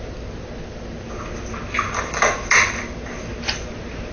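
Kitchen clatter: a few sharp clinks and knocks of dishes and utensils, bunched between about two and four seconds in, the loudest a little under three seconds in.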